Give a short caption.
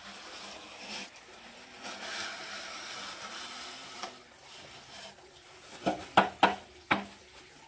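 Steel trowel spreading and smoothing wet cement render on a brick wall, a wet scraping hiss that comes and goes.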